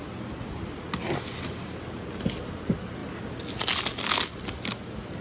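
A beehive being opened: two spells of crunching, crackling scrapes, one about half a second in and a longer one around three and a half seconds in, with a couple of sharp knocks between them.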